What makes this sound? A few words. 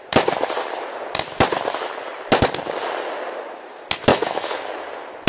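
fireworks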